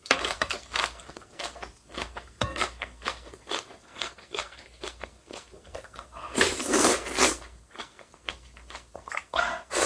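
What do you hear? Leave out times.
Close-miked eating: wet chewing and smacking of rice cake and dumpling soup.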